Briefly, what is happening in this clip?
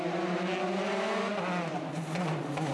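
Peugeot 208 T16 rally car's turbocharged 1.6-litre four-cylinder engine at race pace, its revs climbing and dropping again and again as the car approaches, passes and takes a tight corner. The sound breaks off and starts afresh a few times.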